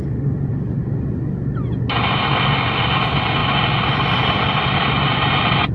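Two-way radio opening up about one and a half seconds in with a hissing, static-filled transmission and no voice, which cuts off abruptly near the end and keys up twice more in short blips, over a steady low hum.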